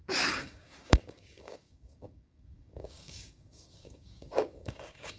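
Paper cards and packaging handled and laid out on a wooden floor: scattered rustles, a short loud rush of noise about half a second in and a sharp tap just after it.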